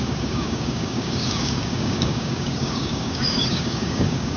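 Steady wind rush over the microphone and water noise aboard a small boat at sea, with a few faint, short high squeaks.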